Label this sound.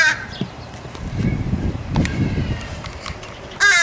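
crow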